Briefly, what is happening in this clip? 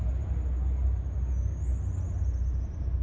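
Boat engine running steadily, a continuous low rumble.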